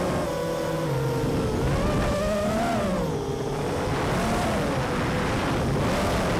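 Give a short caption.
FPV racing quadcopter's brushless motors and propellers whining, the pitch rising and falling with throttle, heard from the drone's onboard camera.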